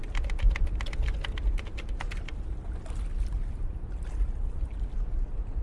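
Small waves lapping and splashing on open water close to the microphone, over a steady low rumble. About half a second to two seconds in comes a quick run of small sharp ticks, then a few fainter ones.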